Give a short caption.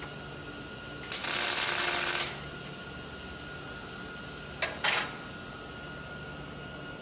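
Arc welder laying tack welds on steel plate.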